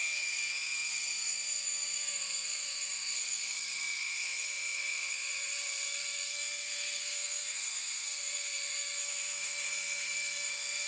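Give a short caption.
Walkera 4F200LM radio-controlled electric helicopter flying, its motor and rotors making a steady high-pitched whine. The tone sweeps up and down now and then as the helicopter lifts off and moves about.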